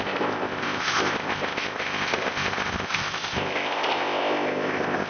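Wind rushing over a helmet or body-mounted camera microphone during a fast descent of a groomed ski slope, with a hiss and scrape of packed snow beneath.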